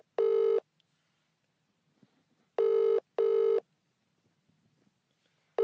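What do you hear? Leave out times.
Telephone ringing on the line in a double-ring pattern.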